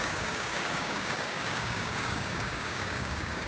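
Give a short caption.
Fountain water splashing.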